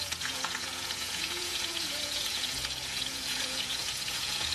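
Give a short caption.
Salmon fillets frying skin-side down in hot oil in a non-stick frying pan: a steady sizzle that starts suddenly as the first fillet goes into the oil.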